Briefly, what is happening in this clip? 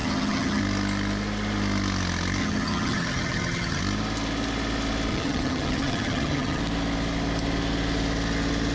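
Case 235 compact tractor's diesel engine running steadily under the operator, its speed dipping and recovering several times.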